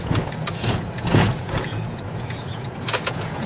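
Car cabin noise while driving: steady engine and tyre rumble heard from inside the car, with a couple of light knocks about three seconds in.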